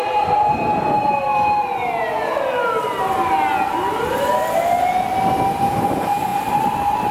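Japanese fire engine's siren wailing as the pump truck drives past: a held tone that falls away steeply about a third of the way in, then climbs back up and holds again, over passing traffic.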